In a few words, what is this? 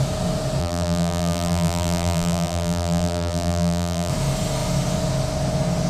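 spray gun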